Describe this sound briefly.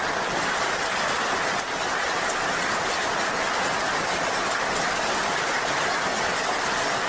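Steady rain falling, an even, unbroken hiss of drops with no pauses.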